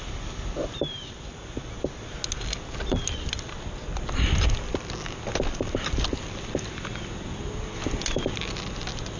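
Scattered clicks and knocks of tree-climbing hardware and rope being handled close to the helmet, with a louder rustling thump about four and a half seconds in.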